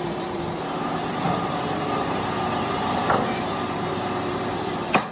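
Wood-Mizer LT70 band sawmill running steadily, with a few light knocks and one sharper knock about four and a half seconds in as sawn boards are handled on its roller table.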